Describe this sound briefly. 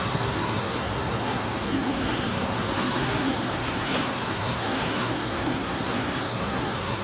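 Garden crickets singing: a continuous high trill, with fainter chirps repeating at an even pace, over a soft background hiss.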